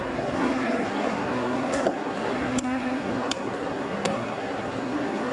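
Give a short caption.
Large cleaver-style knife chopping through a chunk of mahi-mahi on a chopping block.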